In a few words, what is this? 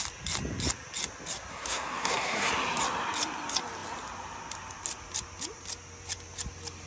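fish scaling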